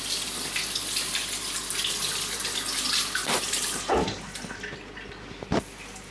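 Kitchen tap running into the sink as sticky dough is rinsed off hands, shutting off about three and a half seconds in; a few knocks follow.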